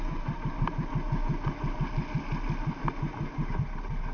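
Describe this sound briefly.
Engine of a small motorized banca boat running with a steady rapid beat.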